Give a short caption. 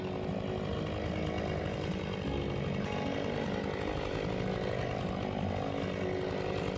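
Gas chainsaw running steadily, its engine pitch rising and falling as it is revved while cutting up fallen tree branches broken by ice.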